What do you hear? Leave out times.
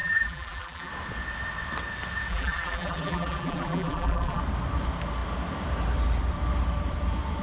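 Freight train of covered hopper cars rolling past, joined by an oncoming diesel freight locomotive on the next track drawing near and passing beneath.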